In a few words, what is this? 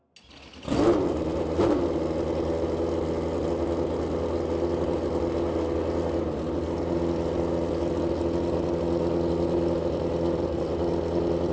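racing car engine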